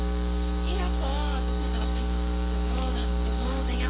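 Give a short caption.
Loud, steady electrical mains hum with a stack of overtones, which covers everything else. A faint voice is barely audible beneath it at times.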